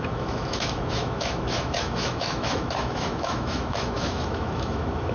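Scissors snipping through a stack of layered newspaper coupon sheets, about a dozen quick even cuts, three or four a second, that start about half a second in and stop shortly before the end.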